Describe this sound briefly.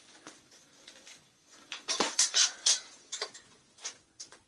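Irregular crackles and clicks of handling and movement in a cluttered space.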